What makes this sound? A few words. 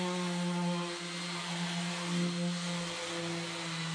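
sander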